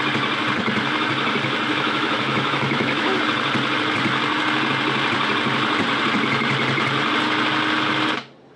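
Small electric sewing machine running steadily, its motor humming under rapid stitching clicks as a small piece is sewn in place. It stops shortly before the end.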